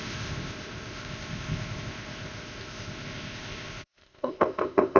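A steady rain-like rushing noise cuts off about four seconds in. It is followed by a quick run of about five knocks on a wooden door.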